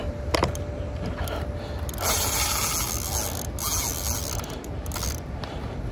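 Spinning reel's mechanism clicking and whirring as it is worked against a hooked catfish snagged in submerged trees, with scattered knocks from handling the rod over a steady low rumble.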